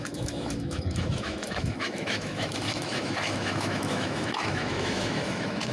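A dog panting while out walking on a leash, with footsteps on asphalt and scattered clicks, the loudest a sharp click about four and a half seconds in.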